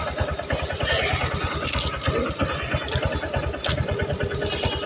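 Motorcycle engine idling, a steady low putter of rapid even pulses, with a few light clicks and rustles of handling over it.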